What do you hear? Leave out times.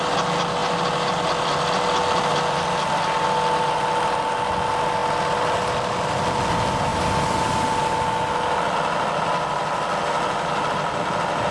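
Vertical knee milling machine running.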